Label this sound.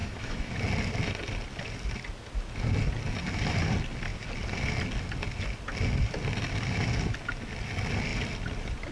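canoe paddling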